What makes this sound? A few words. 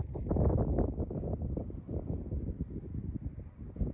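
wind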